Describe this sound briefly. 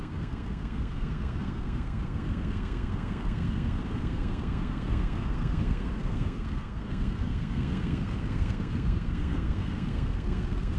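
Heavy wind noise buffeting the microphone over a Honda SCL500 motorcycle's parallel-twin engine, cruising at a steady speed of about 45 mph. The sound stays steady throughout, with no revving or gear changes standing out.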